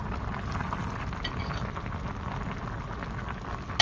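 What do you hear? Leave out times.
Doenjang jjigae boiling in a Korean earthenware pot (ttukbaegi), a steady bubbling hiss.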